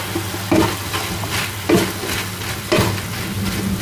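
Wooden spatula stirring diced vegetables and fresh spinach in a frying pan, knocking against the pan about once a second over a light sizzle of frying.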